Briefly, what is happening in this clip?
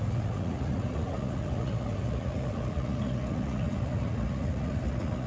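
Steady road noise of a car cruising on a concrete motorway: a low engine hum under the rumble of the tyres.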